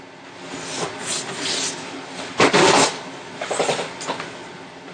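Handling noises: soft knocks and rustles, with a louder clatter of several quick sharp knocks near the middle.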